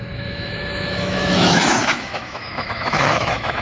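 An RC speed-run car, an OFNA Rumble Bee, making a full-throttle pass: a rushing, high whine that builds to its loudest about two seconds in and then fades as the car goes by and away.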